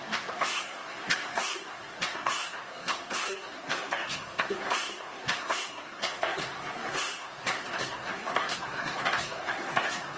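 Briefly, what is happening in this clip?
Crossley Bros horizontal side-shaft stationary engine running after starting.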